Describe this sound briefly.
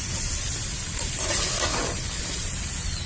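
Snake gourd and potato pieces frying in spiced oil in a karahi, a steady sizzle. A metal spatula stirs them and clicks against the pan now and then.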